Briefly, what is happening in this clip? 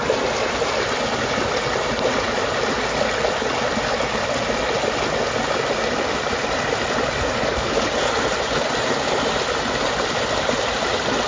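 Shallow muddy stream rushing steadily over small drops in its clay channel.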